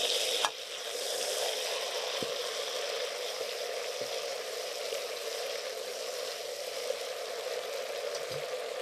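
Kimchi frying in rendered pork-belly fat in a pot: a steady sizzle, its higher hiss easing slightly about half a second in, with an occasional faint knock.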